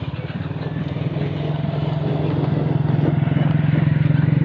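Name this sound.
vehicle engine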